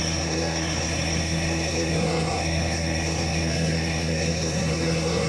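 CNC stone machining centre running steadily, its water-cooled spindle tool grinding the edge of a sink cutout in a stone countertop while coolant sprays. A constant, even machine hum with several steady tones that neither rises nor falls.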